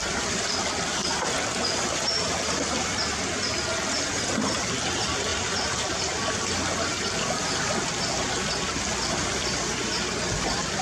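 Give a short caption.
Shallow creek water running steadily over stones, with a few sharp knocks now and then.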